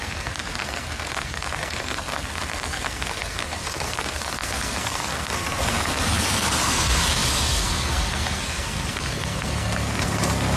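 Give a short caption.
Steady rain falling on a street, with vehicles passing on the wet road.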